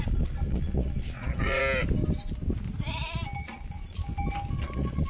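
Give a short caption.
Livestock neck bells clinking and ringing from a flock.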